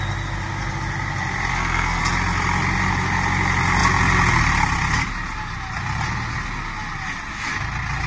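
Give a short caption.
Ford New Holland TS90 tractor's diesel engine running under load as it pushes soil with its front blade.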